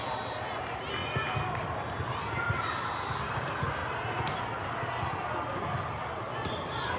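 Volleyball hall ambience: many voices from players and spectators, with short sneaker squeaks on the court floor and the knocks of volleyballs being hit and bounced, in a large echoing hall.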